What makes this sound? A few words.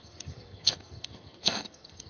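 taps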